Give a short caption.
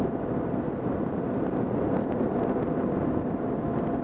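Kawasaki KLR650's single-cylinder four-stroke engine running steadily at cruising speed, with wind and road noise, heard from a helmet-mounted camera.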